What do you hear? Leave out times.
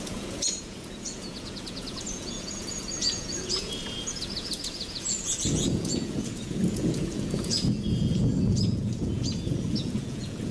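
Small birds chirping and trilling in quick short phrases over a steady low rushing noise.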